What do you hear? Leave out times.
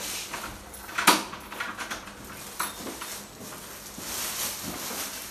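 A front door being opened and shut.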